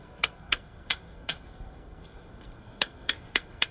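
Hammer striking a chisel on stone in sharp metallic taps, four in the first second and a half and four more near the end, about three a second, as debris is chipped out during renovation of the stone memorial.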